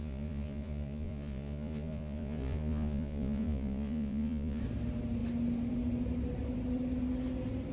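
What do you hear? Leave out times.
Electric suburban train accelerating: the whine of its traction motors rises slowly and steadily in pitch over a heavy, steady rumble of running noise, with a few faint clicks.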